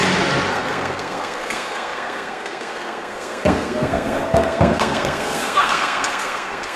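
Ice hockey play in an arena: sharp clacks of sticks striking the puck and each other, about three seconds in and again a second later, over the steady hum of the hall and crowd.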